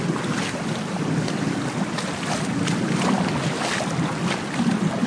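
Floodwater rushing steadily across a flooded driveway, with scattered sharp ticks throughout and wind buffeting the microphone.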